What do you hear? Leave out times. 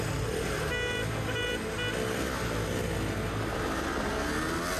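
Yamaha R15 V3's 155 cc single-cylinder engine revving hard as the bike accelerates from a standstill.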